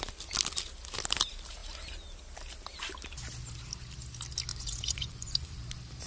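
Chopped goat intestine being squeezed and rinsed by hand in water in an iron kadai, washed clean before boiling: wet squelching and splashing with many small sharp clicks. Near the end comes one louder click.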